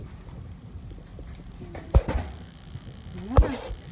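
Low handling rustle, then two sharp knocks about a second and a half apart, the second louder, with a brief voiced sound around the second knock.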